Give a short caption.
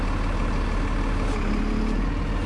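Mercedes MBE900 diesel engine of a Freightliner M2 roll-off truck running at idle while it powers the hydraulic tarp arm.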